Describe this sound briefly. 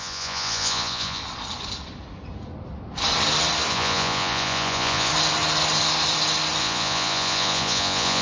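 Hand-held power drill working overhead into window framing.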